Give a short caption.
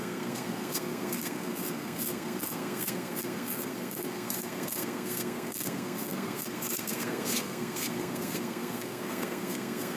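A dried peel-off face mask being slowly peeled from the skin with the fingernails, giving faint crackling ticks that come in two clusters.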